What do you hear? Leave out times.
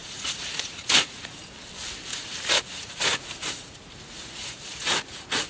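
A hand sickle slicing through the stems of wild greens and grass.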